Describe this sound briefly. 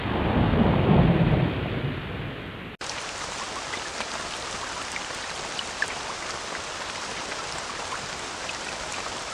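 Rain falling on a wet road: a steady soft hiss with scattered ticks of drops.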